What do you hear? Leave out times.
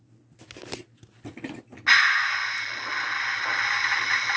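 Small clicks and scrapes.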